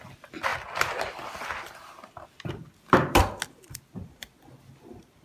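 Small plastic toy parts being handled and worked apart: a stretch of rustling, then a few sharp clicks about three seconds in, the loudest sound.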